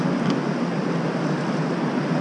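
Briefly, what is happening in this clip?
Steady roar of Hance Rapid's whitewater ahead, an even rushing noise that holds without change.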